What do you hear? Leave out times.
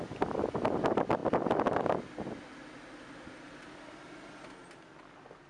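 Steady hum of the truck's cab ventilation fan.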